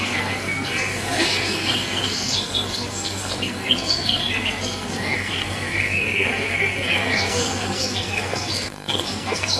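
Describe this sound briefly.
Small birds chirping and singing, many quick high notes coming on and off, over a steady low hum.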